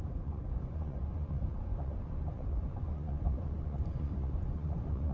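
Steady low rumble of road, tyre and engine noise inside the cab of a 2022 Ford F-150 2.7 EcoBoost pickup cruising at 70 mph.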